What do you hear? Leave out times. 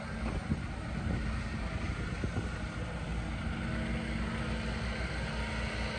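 Hitachi ZX75US-3 excavator's diesel engine running steadily under load as it digs and lifts soil with its hydraulics.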